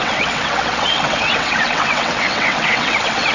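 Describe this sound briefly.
Shallow stream running over rocks: a steady babbling rush of water, with short chirps over it that grow louder a few times.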